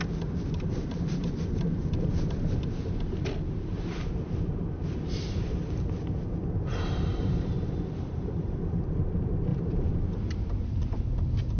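Steady low rumble of a car's engine and tyres heard from inside the cabin while driving, with scattered light clicks.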